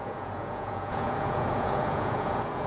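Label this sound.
glass furnace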